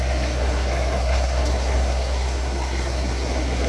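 An engine running steadily at constant speed, giving a deep, even hum with no change in pitch.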